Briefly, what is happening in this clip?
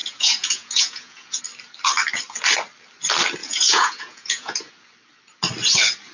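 Trading cards being slid and flicked one by one through a handheld stack: a quick, irregular run of short swishes and flicks.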